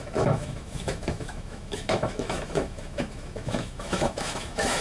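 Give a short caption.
Hands opening a cardboard toy box and sliding out its inner tray: scattered taps and knocks of cardboard.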